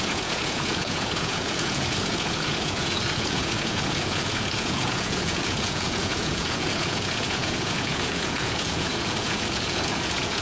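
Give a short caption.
Steady splashing of a small waterfall pouring into a pond.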